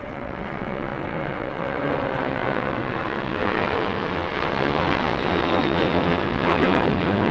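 Jet engine noise from a large multi-engine jet and two escorting fast jets flying low overhead in formation. It is a steady rumble that grows steadily louder as they come overhead.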